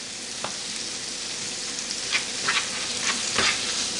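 Diced chicken sizzling in a nonstick skillet, with a few short scrapes of a plastic spoon stirring it, mostly in the second half.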